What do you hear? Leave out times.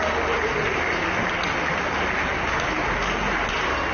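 Audience applauding steadily, with a few voices calling out over it.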